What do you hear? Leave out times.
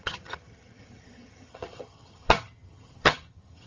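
Metal clicks, a brief scraping rattle and knocks as a mountain-bike crankset is handled and its spindle is pushed into the bottom bracket bearings by hand.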